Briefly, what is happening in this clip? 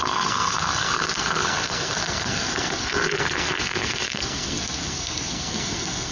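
Hot water poured from a stainless steel kettle into a ceramic mug of instant drink powder, splashing and frothing in the cup.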